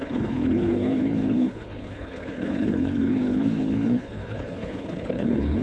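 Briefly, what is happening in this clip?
A 2018 KTM 300XC's 300 cc two-stroke single.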